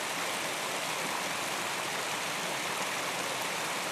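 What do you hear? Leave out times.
Shallow stream water rushing over rock into a river pool.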